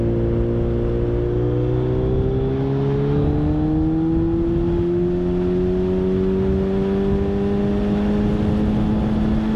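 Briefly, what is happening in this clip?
Suzuki Hayabusa's inline-four engine pulling steadily up through the revs.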